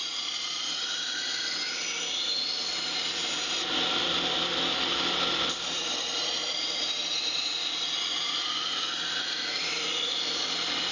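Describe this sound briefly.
Belt grinder putting the edge on a high-carbon steel kitchen knife, the blade held against the running belt with a whine that wavers in pitch.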